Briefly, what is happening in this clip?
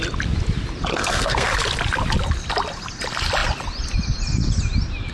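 Water splashing as a smallmouth bass is released in a shallow stream and kicks away.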